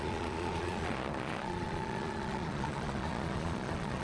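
Rental kart's engine running at fairly steady, moderate revs, heard from onboard, with a small shift in pitch about one and a half seconds in.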